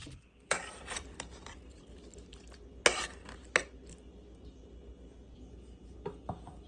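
Kitchen clatter: a metal bowl and utensils clinking and knocking a few times, the loudest clank about three seconds in, over a low steady hum.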